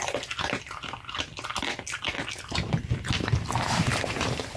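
A dog chewing a duck foot, crunching on it in quick, irregular bites.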